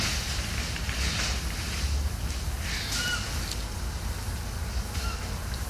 Negast forest, Waldteich, Pond, Rügen - Encounter with a boar
Mics are next to a pond. Imagine what´s going on...
Zoom F4 and diy SASS with PUI 5024